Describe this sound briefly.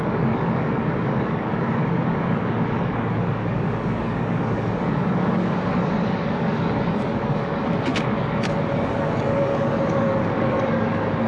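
In-cabin sound of a 2021 Honda Civic Sport Hatchback cruising at about 55 mph: steady road and tyre noise, with the 1.5-litre turbocharged four-cylinder running low and even underneath.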